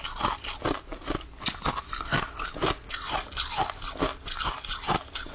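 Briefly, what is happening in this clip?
Crushed ice flakes being bitten and chewed, a rapid, unbroken run of sharp crunches.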